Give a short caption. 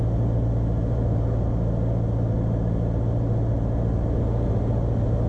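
Light single-engine airplane's piston engine and propeller droning steadily, heard inside the cockpit as a loud, even low hum that holds one pitch throughout.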